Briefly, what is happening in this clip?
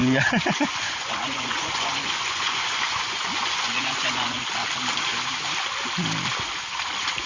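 A shoal of milkfish splashing and churning at the water surface as they feed under a pond feeder: a steady, rushing splash like running water.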